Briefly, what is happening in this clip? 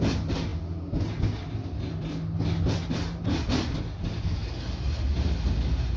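V3A-93 articulated tram running along the line, heard from inside the car: a steady low rumble with a hum.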